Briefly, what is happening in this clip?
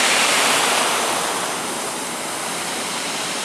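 Black Sea surf: waves breaking on the shore.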